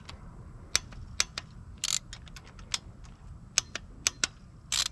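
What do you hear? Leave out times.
Torque wrench set to 18 ft-lb rechecking the oil pump bolts on an LS V8: irregular sharp metallic clicks from the wrench and socket, a few louder than the rest.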